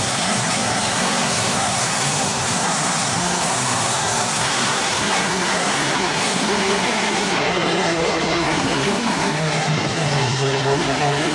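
Monster truck supercharged V8 engines revving, the pitch climbing and falling repeatedly, most clearly from about four seconds in, over a loud steady arena din.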